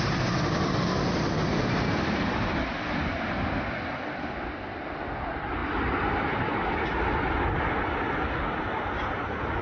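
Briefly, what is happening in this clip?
Boeing 787-9 airliner's jet engines passing low overhead on final approach.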